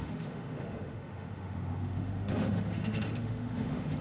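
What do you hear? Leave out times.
HGV container lorry's diesel engine heard from inside the cab: idling steadily in stationary traffic.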